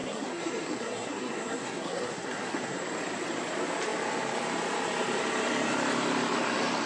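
Steady motor drone that swells slightly about five and a half seconds in, with a thin high-pitched whine held throughout.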